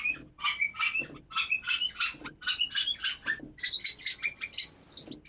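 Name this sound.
dog bark sample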